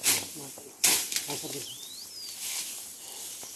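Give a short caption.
Bamboo leaves and stalks rustling and crackling as they are pushed aside and handled by hand, in repeated irregular bursts.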